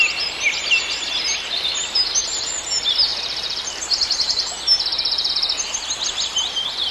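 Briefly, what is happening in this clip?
Several songbirds singing at once, a dense mix of high chirps and short rapid trills that overlap continuously.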